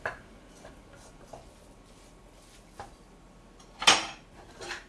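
Light knocks of a wooden spatula against a metal frying pan, then a loud metal clatter of kitchenware about four seconds in and a smaller clank just under a second later.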